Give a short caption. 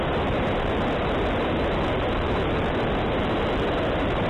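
Steady, unchanging rush of wind and electric ducted-fan noise, heard on board the E-flite F-15 RC jet in flight.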